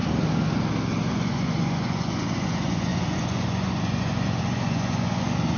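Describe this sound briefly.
John Deere LT180 lawn tractor's engine running steadily, a continuous hum, while the tractor is driven slowly across the lawn.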